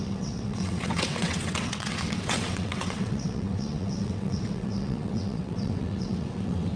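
Crinkling and sharp clicks for about two seconds, from hands handling food offerings and their wrappings on a concrete floor, over a steady low hum and a high chirp repeating about three times a second.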